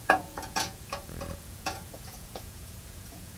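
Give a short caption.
Scattered clicks, clinks and light knocks of metal table-saw parts being handled and fitted during assembly, at irregular intervals.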